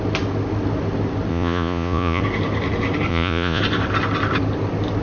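Toothbrush scrubbing teeth in quick back-and-forth strokes for about three seconds, starting about one and a half seconds in.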